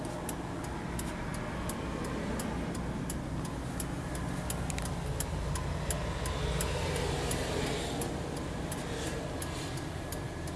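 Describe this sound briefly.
The GM 8.1-litre V8 gas engine of a parked shuttle bus idling steadily, heard from inside the cab. A regular light clicking runs over it.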